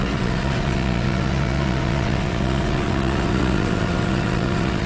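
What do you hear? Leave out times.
Yamaha Bravo snowmobile's two-stroke engine running under way, its pitch rising and falling with the throttle.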